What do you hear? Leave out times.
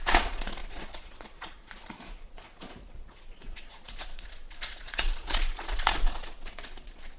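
Foil wrappers of trading-card packs crinkling and tearing in irregular bursts as packs are pulled from the box and ripped open by hand.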